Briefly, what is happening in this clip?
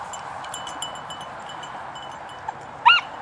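Beagle hounds barking and yelping on a rabbit track, several voices overlapping.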